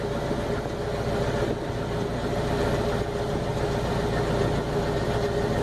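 A small ferry boat's engine running steadily under way, a constant low drone with a steady hum over it.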